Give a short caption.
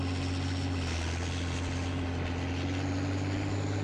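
Heavy farm diesel engine running steadily.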